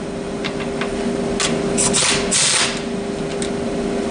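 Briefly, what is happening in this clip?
Pneumatic impact wrench hammering on a tie rod end nut in short bursts.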